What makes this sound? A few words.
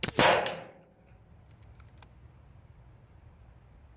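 air rifle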